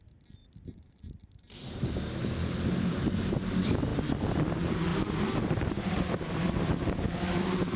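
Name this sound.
drone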